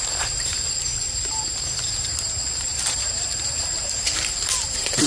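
Outdoor forest ambience: a steady, high-pitched insect drone with a low rumble beneath, broken by a few faint clicks and leaf rustles, a sharp click near the end and a brief louder sound just after it.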